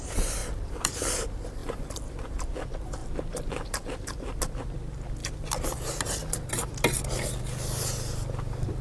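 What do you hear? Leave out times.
Metal spoons scraping and clinking against metal serving trays as two people hurriedly scoop fried rice, with chewing in between. The clinks come irregularly throughout, over a low steady rumble.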